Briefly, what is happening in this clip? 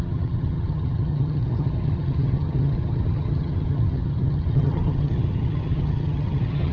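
Steady low rumble of a car driving along a road: tyre, road and engine noise heard from inside the car.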